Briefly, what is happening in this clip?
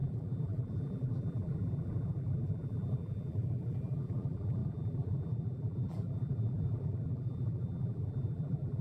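Steady low drone of an ATR turboprop airliner's twin turboprop engines and propellers, heard inside the cabin during the climb after takeoff, with faint steady whining tones above it.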